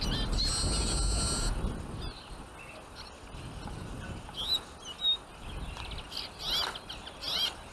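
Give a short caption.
Small finches, Eurasian siskins and goldfinches, chirping and calling at a wooden trap cage: many short high calls in quick runs.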